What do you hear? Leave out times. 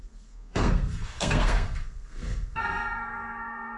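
Wood knocking as lumber is handled and set on the saw.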